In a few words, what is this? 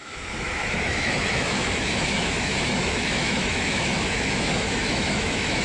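train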